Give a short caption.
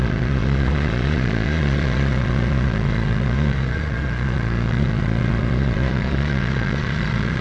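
Side-by-side utility vehicle's engine running as it drives along a rough dirt trail, its note dipping and rising a few times with the throttle.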